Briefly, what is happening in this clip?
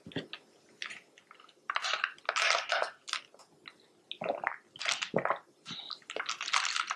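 Close-miked eating and drinking: sips of a pale green drink through a straw with the glass handled on a table, and bites and chewing of a toasted sandwich, heard as separate short bursts with quiet pauses between them.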